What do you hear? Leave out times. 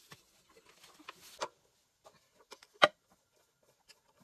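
Scattered metal clinks and taps of hand tools and parts being handled on a walk-behind rotary tiller's engine.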